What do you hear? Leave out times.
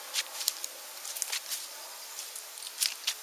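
Footsteps and brushing through dry grass, twigs and brambles, with many irregular sharp crackles and snaps, over a faint steady hum.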